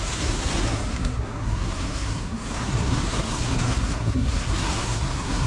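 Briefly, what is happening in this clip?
Plastic bags and a plastic sheet rustling and crinkling as they are handled, in several short bursts over a steady low rumble.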